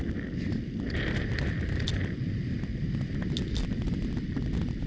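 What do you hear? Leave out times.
Wind buffeting a helmet-mounted camera microphone on a galloping horse, a heavy continuous rumble, with scattered clicks and knocks from the ride.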